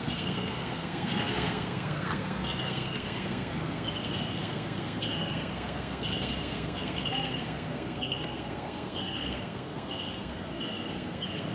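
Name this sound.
insect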